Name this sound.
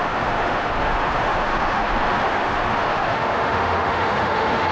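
traffic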